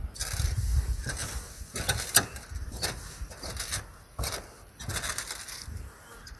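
Footsteps and scuffs on roofing: irregular knocks and scrapes, several a second at times, with a low rumble underneath.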